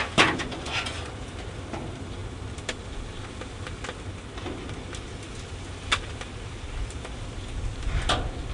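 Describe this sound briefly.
Maple sap boiling hard in a wood-fired Dominion & Grimm evaporator: a steady low rumble, with scattered knocks and clinks of a strainer against the pans as the foam is skimmed off.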